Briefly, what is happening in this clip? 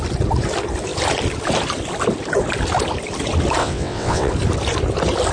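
Kayak paddle strokes dipping and splashing in the water as the boat glides along.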